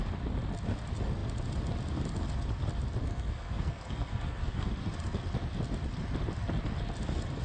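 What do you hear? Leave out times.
Wind buffeting the microphone of a camera on a road bike riding at about 20 to 25 mph: a steady low rumble.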